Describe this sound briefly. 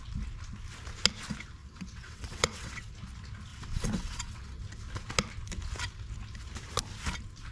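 Hoof nippers cutting a horse's front hoof wall during a trim.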